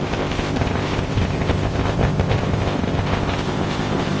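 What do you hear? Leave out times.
Heavy wind noise on the microphone over a TVS Apache RTR 160's single-cylinder engine held at high revs at full throttle during a top-speed run, steady throughout.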